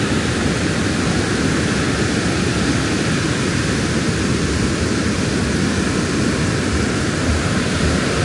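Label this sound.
ocean surf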